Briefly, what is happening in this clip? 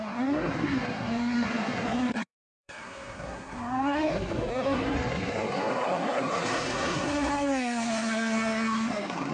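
Rally car engines at full throttle on gravel stages, pitch climbing through the gears and dropping sharply as the drivers lift, over the hiss of tyres and flung gravel. Several passes follow one another.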